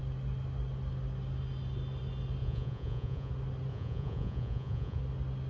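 Steady low mechanical hum, constant in level, with a strong low droning tone underneath.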